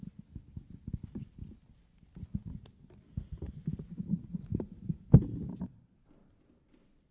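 Microphone handling noise: a dense run of dull low thumps and rumbles as the lectern microphone is handled, with one louder bump about five seconds in, stopping about a second before the end.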